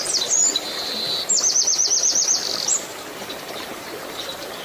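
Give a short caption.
Songbirds singing.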